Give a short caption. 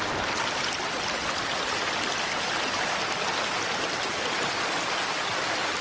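Running water, a steady even rush.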